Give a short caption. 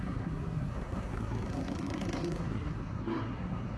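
Steady vehicle engine and road noise from travelling in traffic.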